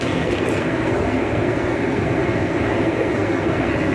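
Steady low background hiss and hum of room tone, with a few faint light clicks in the first second.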